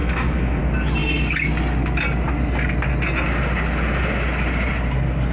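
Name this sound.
ambient noise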